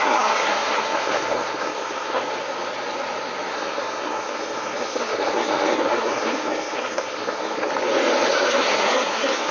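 Waves breaking and washing over a rocky Lake Michigan shore: a steady rushing surf that swells again about eight seconds in.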